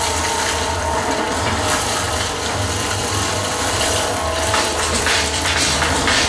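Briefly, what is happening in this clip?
A film soundtrack playing from a Samsung LA40A650A1R LCD TV's speakers and picked up in the room: steady splashing, rushing water with a low hum underneath.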